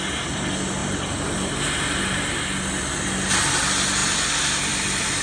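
Compressed air hissing, loudest from about three seconds in to near the end, over a steady low hum.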